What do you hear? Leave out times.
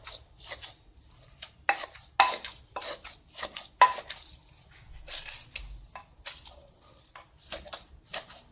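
Pestle pounding a chili and fermented-fish paste in a clay mortar.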